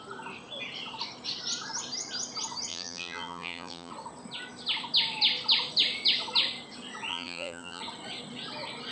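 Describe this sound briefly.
Birds calling.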